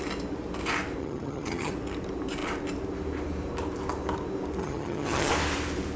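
A table knife scraping mayonnaise across slices of toasted bread and scooping more from the jar: a run of short soft scrapes, the loudest about five and a half seconds in, over a steady low hum.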